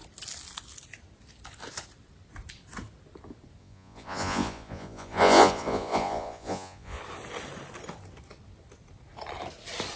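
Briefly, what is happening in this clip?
Hands pulling and squishing soft foam clay, in short irregular bursts of tearing, crinkling handling noise.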